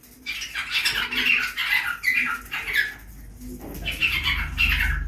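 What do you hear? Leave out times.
A flock of budgerigars chattering in repeated bursts of rapid, scratchy warbling calls, with occasional wing flutters.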